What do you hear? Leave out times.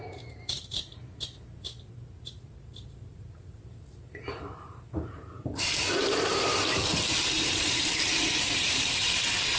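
Straight razor scraping through lathered stubble in many short, irregular strokes with pauses between.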